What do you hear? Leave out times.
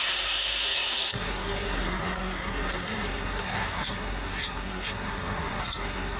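Electric angle grinder grinding steel, rounding the corners of an anchor swivel's throat.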